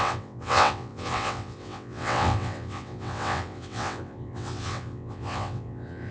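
Crisp, sun-dried garlic chips being swept and heaped together by hand on a tray: a string of dry, crunchy rustling scrapes, one stroke after another, dying away near the end. The crunch is the sign that the garlic is fully dried and ready to grind.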